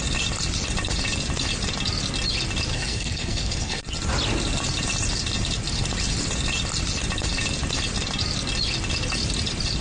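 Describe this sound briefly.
Wood campfire burning.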